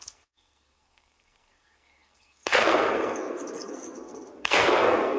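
Two shotgun shots about two seconds apart, fired at a woodcock flying over at dusk. Each shot cracks suddenly and rolls away slowly for a couple of seconds.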